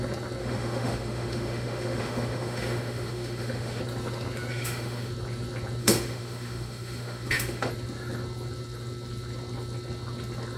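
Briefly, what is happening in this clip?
Metal spoon clinking and scraping against a metal pan of simmering stew as it is stirred.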